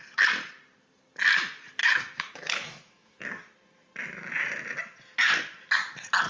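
English bulldog puppy giving short barks and growls in quick bursts, about a dozen, while play-wrestling with a hand, with a longer growl about four and a half seconds in.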